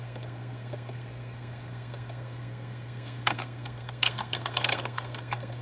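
Typing on a computer keyboard: a few scattered taps, then a quick flurry of keystrokes about three and a half seconds in, over a steady low hum.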